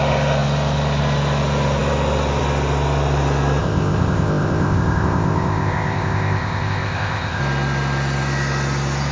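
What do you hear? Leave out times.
Kubota BX2360 compact tractor's three-cylinder diesel running steadily under load as it pulls a rear rotary tiller.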